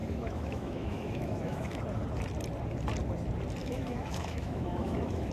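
Busy pedestrian street ambience: scattered voices of passers-by over a steady low rumble of wind on the microphone.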